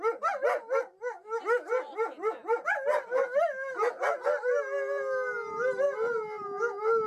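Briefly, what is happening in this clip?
Two wolves howling together in long, overlapping, wavering howls.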